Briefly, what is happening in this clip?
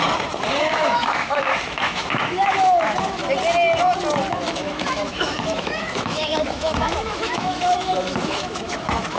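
Basketball players running and dribbling on an outdoor concrete court: irregular ball bounces and footfalls mixed with players' distant calls and chatter.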